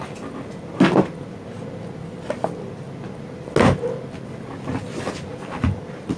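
Books being handled on a desk: a short rustle about half a second in, then one sharp knock a little over halfway through as a book is set down, with faint shuffling afterwards.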